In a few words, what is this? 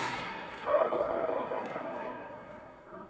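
fencing bout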